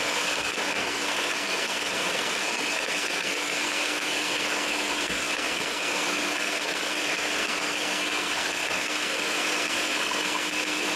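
Electric stand mixer running steadily, beating butter and sugar: an even motor hum with a whirring hiss.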